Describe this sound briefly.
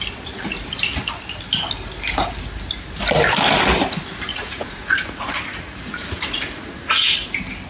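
Green-cheeked conures bathing in a shallow basin of water: faint, irregular little splashes and drips as they dip and flap their wings, with a few louder splashes.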